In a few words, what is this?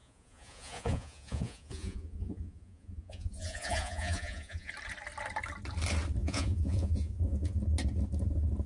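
pouring liquid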